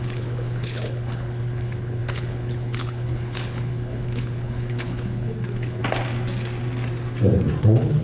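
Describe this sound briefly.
Poker chips clicking as a player handles his chip stacks: soft, scattered clicks over a steady low hum.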